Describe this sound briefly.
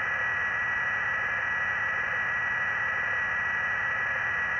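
Steady radio static on an open police radio channel: an even hiss with a constant high-pitched whine and no voice.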